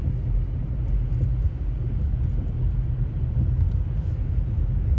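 Steady low rumble of a car being driven, heard from inside the cabin: engine drone and road noise.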